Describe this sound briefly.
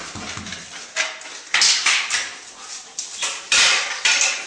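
A dog barking repeatedly in a bare, echoing room, with a person's voice among the barks.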